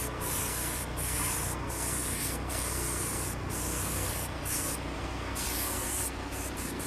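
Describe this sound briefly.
Compressed-air detail gun spraying a diluted dressing (Aquagloss 1:1) at about 45 psi.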